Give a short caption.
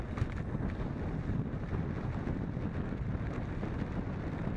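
Wind rushing over the microphone of a camera on a mountain bike riding dirt singletrack, mixed with the rattle of the tyres and bike over the rough ground.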